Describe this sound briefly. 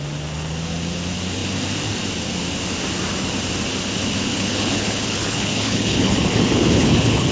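Yamaha MT-09's three-cylinder engine running under a heavy wind rush heard from a camera mounted on the moving motorcycle.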